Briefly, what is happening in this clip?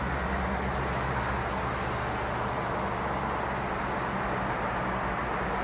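Steady outdoor ambient noise: an even hiss with a low, steady hum beneath it.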